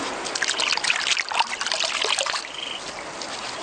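Wet clay squelching and dribbling under hands that press and smooth it over the food, a dense run of short wet clicks.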